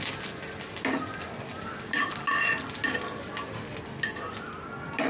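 Green chillies sizzling quietly in hot oil in a frying pan, with a metal slotted spatula scraping and knocking against the pan several times as the chillies are scooped out.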